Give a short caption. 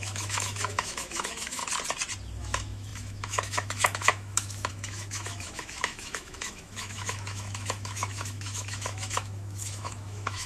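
A spoon stirring and beating a raw egg filling with chopped onion, green chilli and coriander in a bowl, with a quick run of small clicks and scrapes against the bowl. A low hum comes and goes underneath.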